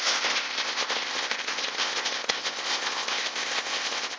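Ground fountain firework spraying sparks: a steady, loud hiss thick with crackling.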